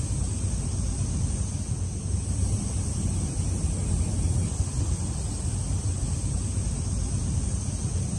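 Steady high insect buzz over a low, even rumble.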